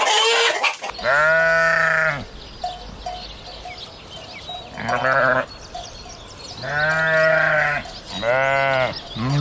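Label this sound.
farm animals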